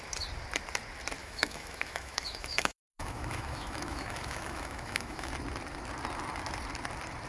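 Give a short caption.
Outdoor nature ambience: small birds chirping over a steady hiss of light rain with scattered drop ticks.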